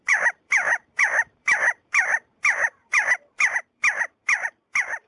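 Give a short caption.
See-see partridge calling.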